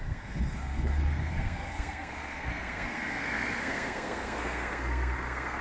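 Steady rush of road traffic going by, swelling around the middle, with wind buffeting the microphone in low rumbles about a second in and again near the end.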